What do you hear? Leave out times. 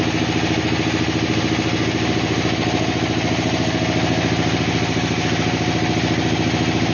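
Large band sawmill running and cutting lengthwise through a pine log: a steady, loud machine drone from the saw's drive under the hiss of the blade in the wood, unchanged throughout.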